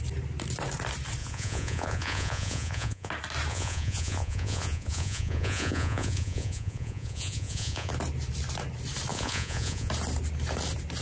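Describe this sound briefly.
Pressed baking soda being crushed and crumbled between fingers: a dense run of dry, irregular crunches and crackles, with a few sharper snaps standing out.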